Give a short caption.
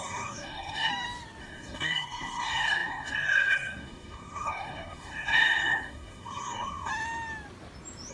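Cats meowing.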